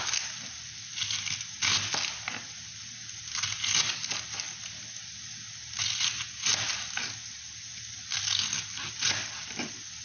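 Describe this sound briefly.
Chef's knife shredding a head of cabbage on a plastic cutting board.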